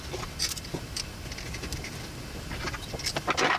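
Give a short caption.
Metal clinks and knocks of a bearing puller's arms, bolts and crossbar being handled and fitted onto an electric motor's armature shaft, in scattered sharp taps.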